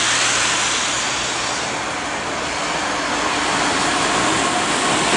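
Steady street traffic mixed with a passenger train rolling across a railway bridge overhead, hauled by a CFR class 40 electric locomotive.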